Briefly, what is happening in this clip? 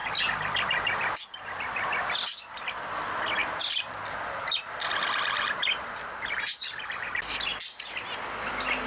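Budgerigars chattering and warbling continuously, with many sharp clicks and taps scattered throughout.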